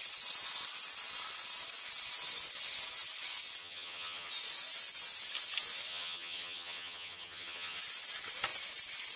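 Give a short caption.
Electric trim router with an edge guide cutting a groove along a laminate-faced board: a loud high whine whose pitch wavers as the bit bites into the wood.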